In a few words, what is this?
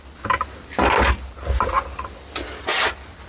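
hand sanding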